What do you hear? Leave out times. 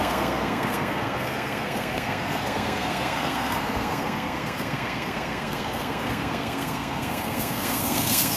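Road traffic.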